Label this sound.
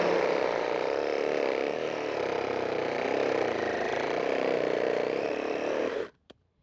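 reciprocating saw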